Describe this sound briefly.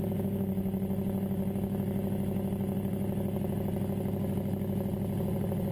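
Aston Martin V8 Vantage's 4.7-litre V8 through an RSC sport exhaust, heard at the tailpipe.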